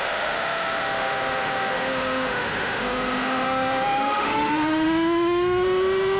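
Racing motorcycle engine heard from an onboard camera, running at high revs through a long corner. The revs sag a little, then climb steadily through the second half as the rider gets back on the throttle, with wind rush over the engine note.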